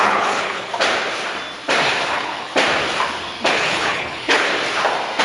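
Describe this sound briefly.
Climbing pegs being jammed one after another into the holes of a plywood pegboard as it is climbed.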